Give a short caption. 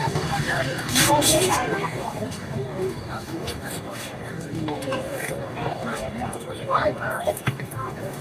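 Voices of people talking, not clearly worded, over a low steady rumble.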